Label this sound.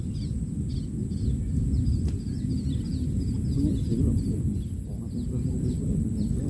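bird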